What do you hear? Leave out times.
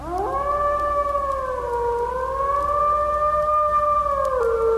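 Grey wolf howling.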